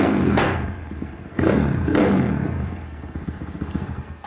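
Honda Monkey's single-cylinder engine, bored out to 181 cc with a Kitaco kit, running through an Over Racing exhaust. It is blipped twice, then falls back toward idle, and the sound stops abruptly just before the end.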